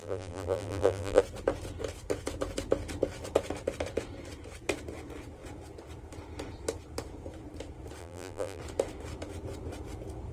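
Shaving brush swirled over a lathered face, wet lather squishing and clicking in a quick run of soft strokes that thin out after about five seconds.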